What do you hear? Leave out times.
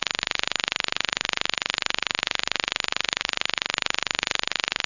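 A steady, even hiss that never changes, with no separate sounds in it.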